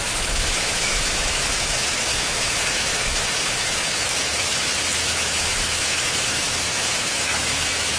Soundscapes > Nature
Light rain can be heard falling—some distant traffic.